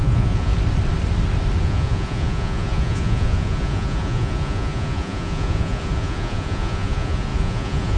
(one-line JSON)
{"title": "Poznan, Sobieskiego housing estate - on the corner", "date": "2015-06-07 10:18:00", "description": "quiet ambience among the apartment buildings after a strong storm. rain drops sliding from leaves, whirring ac units of a nearby discount store, some bird calls, some echoed conversations.", "latitude": "52.46", "longitude": "16.91", "altitude": "102", "timezone": "Europe/Warsaw"}